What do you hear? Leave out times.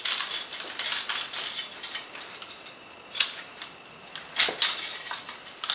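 Steel handcuffs and the long connecting chain of a set of vintage heavy prisoner shackles clinking and jangling as the cuffed hands shift and twist behind the back. The clinks come irregularly, in clusters, with a few sharper clacks.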